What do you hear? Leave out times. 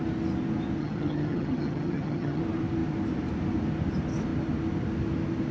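Boeing 787 turbofan engines idling on the ground after start, heard from inside the aircraft as a steady hum with one constant tone. A few light clicks sound now and then.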